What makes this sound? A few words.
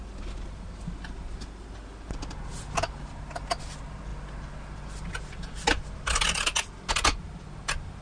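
desk clicks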